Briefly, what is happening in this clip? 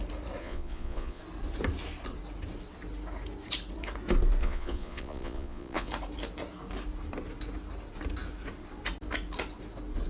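Wet squelching and crackling of a bare hand mixing rice with curry gravy on a metal tray.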